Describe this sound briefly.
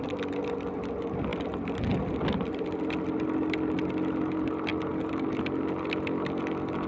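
Motorcycle engine running steadily at cruising speed.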